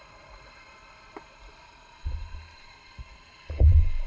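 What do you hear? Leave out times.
Underwater ambience recorded by a GoPro in its waterproof housing.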